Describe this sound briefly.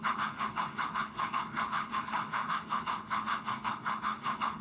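SoundTraxx Tsunami2 steam sound decoder in a model locomotive, playing a quick, even run of articulated-locomotive exhaust chuffs over a steady low hum. The medium wheel-slip setting lets the front and rear sets of drivers drift in and out of sync, so the chuff pattern shifts.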